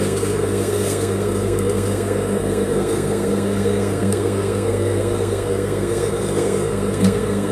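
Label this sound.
sewing machine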